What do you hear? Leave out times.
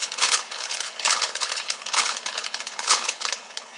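A paper microwave bag of hard, dried pork-rind pellets being shaken over and over.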